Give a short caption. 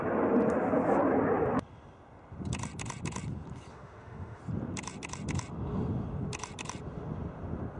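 BAE Systems Hawk jet's Rolls-Royce Turbomeca Adour turbofan passing low, a loud roar whose high end fades as the jet climbs away.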